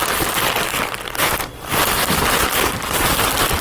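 Plastic courier mailer bag crinkling and rustling as hands pull at it to tear it open, with a sharp, louder crackle about one and a half seconds in and another near the end.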